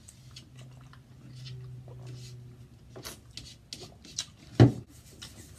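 A man drinks from a plastic drink bottle, with a low steady hum for a few seconds as he drinks. Small clicks and mouth sounds follow, then a single loud knock about four seconds in as the bottle is set down on the table.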